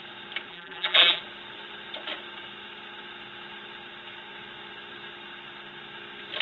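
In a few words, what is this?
background hum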